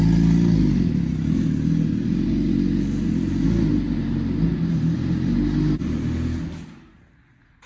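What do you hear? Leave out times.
Suzuki GSX-R 750 sport bike's inline-four engine, with the catalytic converter deleted and an M4 slip-on exhaust, running loud and fairly steady on a dyno.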